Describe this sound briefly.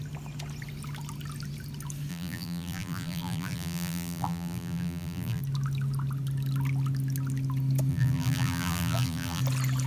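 Water sloshing and trickling around a person wading chest-deep in a river, over a steady low hum that slowly grows louder.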